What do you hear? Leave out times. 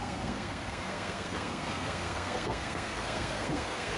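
Off-road car engine working through a deep muddy puddle, with water and mud splashing and a few knocks.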